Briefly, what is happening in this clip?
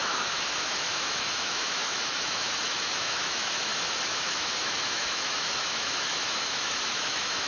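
ABLE pressure-fed, ablatively cooled liquid rocket engine, burning liquid oxygen and Jet A-1, firing on a test stand: a steady, loud rushing roar.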